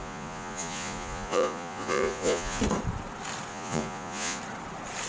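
Stainless steel hot box lid knocking against the insulated food server as it is handled and set in place: five or six sharp metallic clinks, some leaving a brief ring, the loudest about one and a half seconds in.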